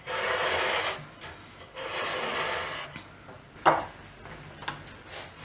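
Powdered sugar being shaken through a metal mesh sieve. There are two bursts of fine rattling rasp, about a second each, then a single sharp click about halfway through and a few light clicks near the end.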